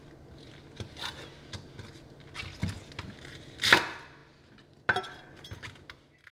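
Chef's knife slicing through raw cabbage onto a wooden cutting board: irregular knocks of the blade on the board, the loudest about three and a half seconds in.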